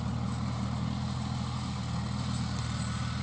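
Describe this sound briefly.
Engine of a homemade crawler-track rotary tiller running steadily as it tills dry rice-stubble ground.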